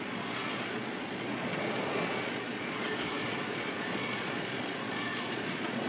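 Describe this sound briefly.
2 kW CNC laser cutter cutting 3 mm mild steel: a steady high hiss from the cutting head.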